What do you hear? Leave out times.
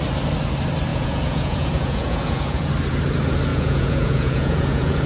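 Helicopter in flight heard from inside the cabin.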